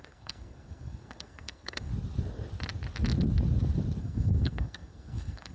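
Wind buffeting the microphone in a low, uneven rumble that picks up about one and a half seconds in and gusts loudest shortly before the end, over scattered light ticks and soft footsteps on grass.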